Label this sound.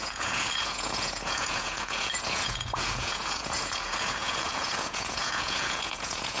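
charms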